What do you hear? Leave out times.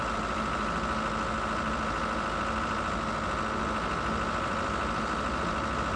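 Aichi SH09A aerial work platform on an Isuzu Elf running steadily as its hydraulics lower and retract the boom.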